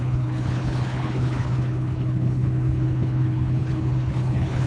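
A jet ski engine idling close by with a steady low hum, over the wash of waves and some wind on the microphone.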